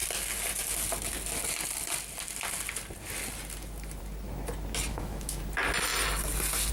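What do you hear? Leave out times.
Plastic mailer bag crinkling and crackling as it is cut with a small knife and peeled off a cardboard box.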